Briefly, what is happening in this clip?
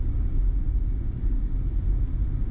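A car driving along a road: a steady, low rumble of road and engine noise.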